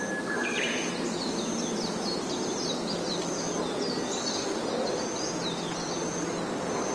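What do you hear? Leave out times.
Outdoor ambience beside a forest pond: a steady high-pitched chorus of calls carries through, with scattered lower bird calls and a constant background rush beneath.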